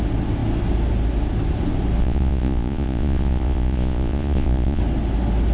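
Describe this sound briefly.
Boeing 777-200ER's Rolls-Royce Trent 892 turbofan engines running at takeoff power during the takeoff roll, a steady loud deep rumble heard from a cabin window seat.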